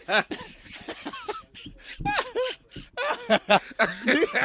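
A man laughing hard into a studio microphone, in a run of short bursts with brief pauses.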